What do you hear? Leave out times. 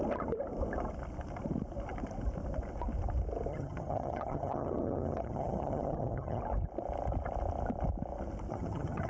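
Muffled underwater noise heard through a camera's waterproof housing.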